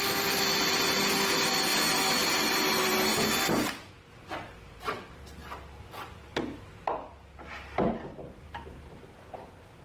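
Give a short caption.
Cordless DeWalt drill boring a countersink hole into a pine board.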